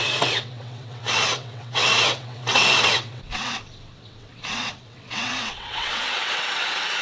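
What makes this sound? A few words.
power drill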